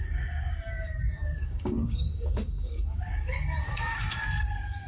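Chickens calling, with long drawn-out calls like a rooster's crow in the second half, over a steady low rumble. A sharp knock comes about two seconds in and another near four seconds.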